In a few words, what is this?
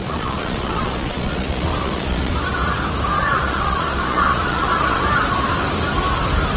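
birds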